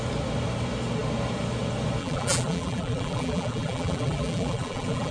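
A steady low hum, as from a running kitchen appliance or ventilation, with one short click about two seconds in.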